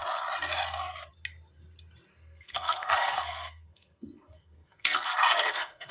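A steel ladle stirring chicken pieces in watery masala in an aluminium pressure cooker: three scraping, sloshing strokes of about a second each, roughly two and a half seconds apart.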